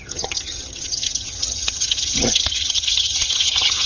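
A steady high hiss, like running water, that grows louder about halfway through, with a few light clicks.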